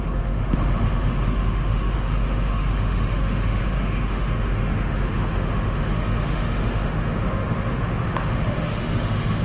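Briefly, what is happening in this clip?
Steady motor-vehicle rumble with a low engine drone that comes and goes.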